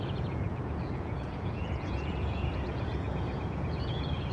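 Outdoor ambience: a steady low rumble with birds chirping repeatedly over it.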